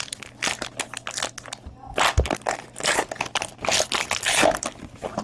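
Foil baseball-card pack being torn open by hand, its wrapper crinkling in a rapid run of crackles that is loudest in the middle and thins out near the end.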